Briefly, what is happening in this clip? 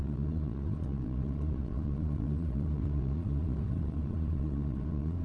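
Loud, steady cabin rumble of a Boeing 737-800 on final approach, its CFM56 jet engines and the rushing air heard from a seat behind the wing, running on unchanged as the plane reaches the runway.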